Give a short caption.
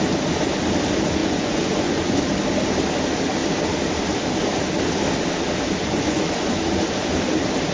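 Small forest stream cascading between boulders into a rock pool: a steady, unbroken rush of falling water.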